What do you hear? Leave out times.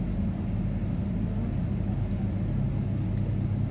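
Scania OmniLink CK230UB city bus underway, heard from inside the passenger cabin: a steady low drone from the engine and ZF 5HP504C automatic gearbox.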